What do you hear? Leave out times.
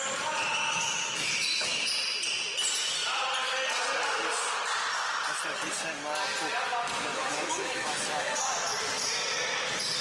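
A basketball bouncing repeatedly on a hardwood court during live play, with voices throughout, in a large echoing sports hall.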